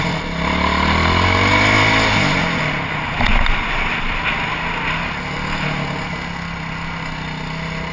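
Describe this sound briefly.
BM Motard 200's single-cylinder four-stroke engine heard on the move, its revs rising and falling as the bike accelerates and slows, with two sharp knocks.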